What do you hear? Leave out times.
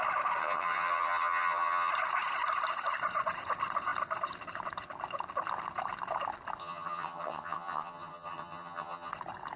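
Single-serve coffee maker brewing, with coffee streaming into a ceramic mug.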